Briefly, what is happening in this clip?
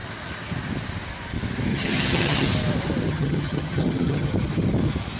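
Outdoor beach ambience dominated by wind buffeting the microphone as an irregular low rumble.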